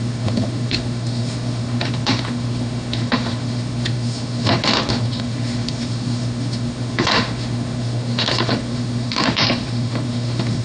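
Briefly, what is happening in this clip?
Wood-mounted rubber stamps being picked up and stacked by hand: irregular clacks and knocks of the wooden blocks, over a steady low hum.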